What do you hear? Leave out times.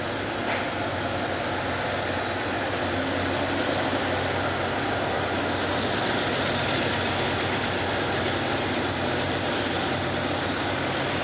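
A freight train passing close by: several diesel-electric locomotives running under power, with the steady low hum of the engines over the rumble and clatter of wheels on rail, and covered hopper cars rolling behind the last unit.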